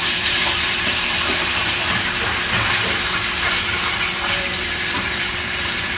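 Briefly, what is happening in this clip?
Leftovers sizzling in a hot frying pan on a gas stove as they are spooned in from a container.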